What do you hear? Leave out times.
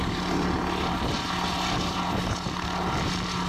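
US Coast Guard MH-65 Dolphin helicopter hovering low over the water, its rotor beating fast and evenly over a steady hum.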